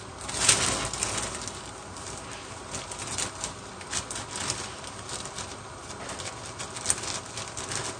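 Thin plastic bag crinkling and rustling as it is handled and opened, a series of faint, crisp crackles.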